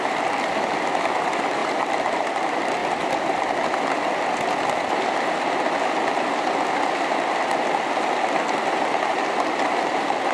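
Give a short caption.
Hundreds of motor-driven wooden sticks hanging on ropes, knocking and scraping inside cardboard boxes: a dense, steady crackling rattle made of countless small ticks.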